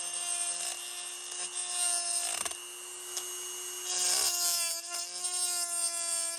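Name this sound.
rotary tool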